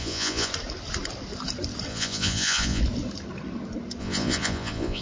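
Scattered sharp clicks and crackles on a wet, muddy rocky shore, with a louder scraping burst of clicks about two and a half seconds in, over a low wind rumble.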